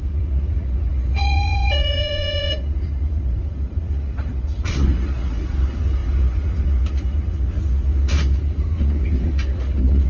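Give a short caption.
Amtrak Southwest Chief passenger car rolling slowly, heard from inside: a steady low rumble with scattered sharp clanks and knocks.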